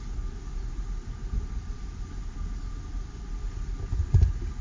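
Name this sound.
car door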